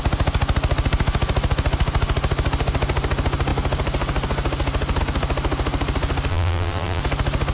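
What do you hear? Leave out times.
News helicopter cabin noise picked up by the cockpit microphone: the main rotor beating in a rapid, even pulse over a steady low hum.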